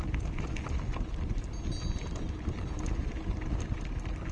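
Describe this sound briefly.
Mountain bike rolling fast down a loose gravel track: tyres crunching over stones and the bike rattling, with wind rushing over the microphone.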